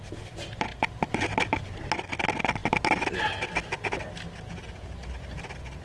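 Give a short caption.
Handling sounds under the hood: one sharp click.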